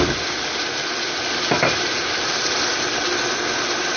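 Chicken in tomato masala sauce sizzling steadily in a frying pan. A wooden spatula stirs and knocks against the pan three times at the start, and once more about one and a half seconds in.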